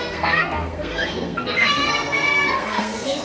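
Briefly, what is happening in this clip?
Chatter and children's voices in a large hall.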